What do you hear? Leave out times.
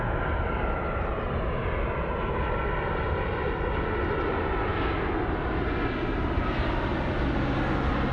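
Boeing 787 jet engines on approach with the landing gear down, growing louder as the airliner comes in overhead.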